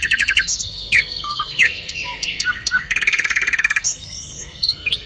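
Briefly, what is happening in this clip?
Songbirds chirping and calling.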